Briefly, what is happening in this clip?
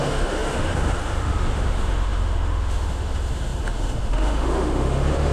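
Road traffic noise: a steady rumble of passing vehicle engines and tyres.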